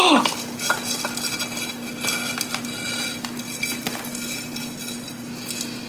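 A short voiced exclamation, then quiet gritty scraping and crumbling as a stick is pushed through a terracotta pot's drainage hole and dry potting mix with pumice breaks away from a root-bound cactus root ball sliding out of the pot.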